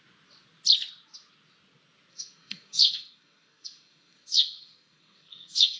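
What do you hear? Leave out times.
Common buzzard chicks peeping in the nest.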